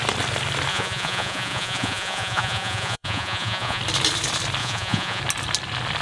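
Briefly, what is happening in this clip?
Hot oil bubbling and sizzling around grasshoppers deep-frying in a wok, a dense steady crackle broken by several brief cuts.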